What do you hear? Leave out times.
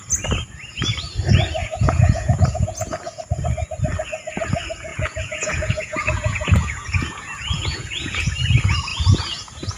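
Many birds chirping and twittering at once.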